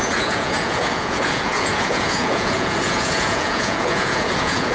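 Double-stack container freight wagons rolling past close by: a steady rumble of wheels on rail, broken by irregular clacks as the wheels cross rail joints.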